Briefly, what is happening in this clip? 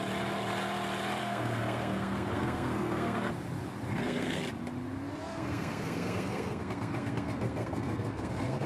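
Big-engined mud trucks revving hard as they plow through a mud bog pit.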